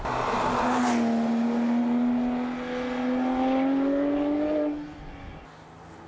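Porsche 997 GT3's naturally aspirated 3.8-litre flat-six accelerating past, its engine note climbing steadily in pitch for about four seconds, then dropping away about four and a half seconds in.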